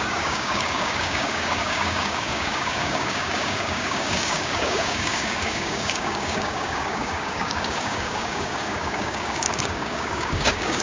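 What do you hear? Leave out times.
Steady rushing of water in a small muddy stream, with a few sharp clicks.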